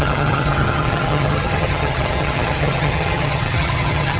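Tractor engine running steadily as it tows a passenger trailer across sand, heard from the trailer as a continuous low rumble.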